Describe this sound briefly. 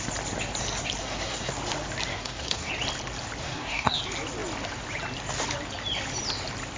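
Birds chirping outdoors: short, scattered chirps and whistles over a faint steady hiss of open-air background, with a few soft clicks.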